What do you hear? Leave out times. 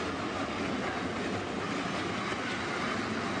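Freight train wagons rolling past at speed, a steady clatter of steel wheels on rail.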